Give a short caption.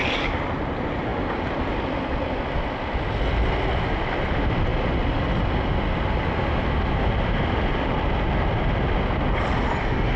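Wind buffeting the microphone of a camera moving downhill at speed, over the rumble of longboard wheels rolling on coarse asphalt.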